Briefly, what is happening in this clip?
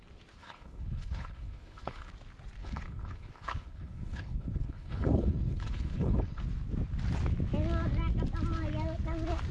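Footsteps crunching over dry, stony ground while walking, with repeated gusts of wind buffeting the microphone.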